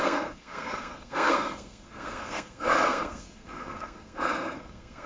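Cow moose breathing and sniffing at close range: a regular run of quiet, airy breaths, louder puffs about every second and a half alternating with softer ones.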